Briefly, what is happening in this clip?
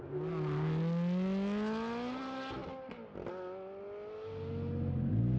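Sports-car engines accelerating hard away one after another, each revving up through the gears with the pitch climbing and dropping back at every upshift.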